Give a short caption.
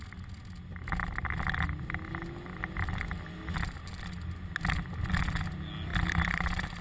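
Car being driven hard on a winding road, its engine note rising several times as it accelerates through the gears over a steady rumble of road noise.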